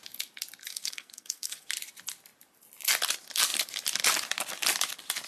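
Foil trading-card booster pack wrapper crinkling as it is torn open and pulled apart, the crackling rustle heaviest in the second half.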